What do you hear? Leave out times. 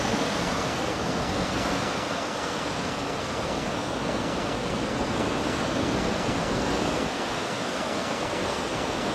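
Heavy ocean surf breaking over rocks.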